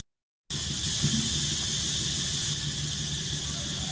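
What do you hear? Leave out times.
Steady outdoor ambience.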